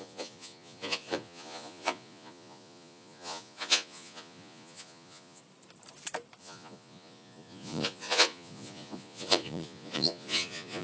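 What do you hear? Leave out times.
Light clicks and taps of a tape measure and steel square on a pallet board.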